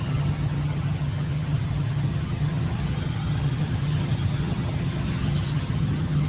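Steady outdoor background noise with a heavy low rumble, and a few faint short high chirps about five and a half seconds in.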